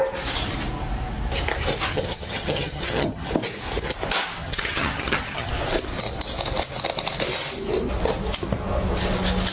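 A knife cutting and scraping through a raw carcass along the rib bones, making a dense run of small clicks, scrapes and tearing sounds.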